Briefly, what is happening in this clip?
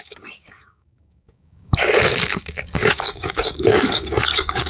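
Close-miked eating sounds: biting and chewing a cooked, shell-on prawn, with crunching and wet mouth noises in irregular bursts.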